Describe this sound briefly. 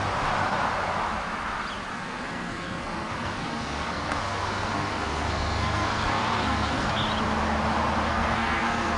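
A low engine hum from something unseen.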